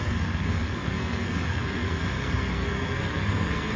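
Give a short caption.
ATV (quad) engine running steadily at a cruising pace, with wind noise on the microphone.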